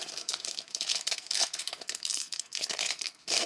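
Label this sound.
foil wrapper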